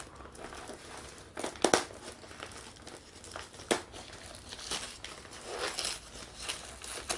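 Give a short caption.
Plastic courier mailer bag crinkling and tearing as it is cut and ripped open with a pocket knife. It goes in irregular short rustles.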